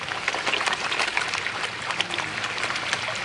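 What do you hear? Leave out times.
A dense shoal of carp thrashing and splashing at the water's surface in a feeding frenzy over thrown feed pellets.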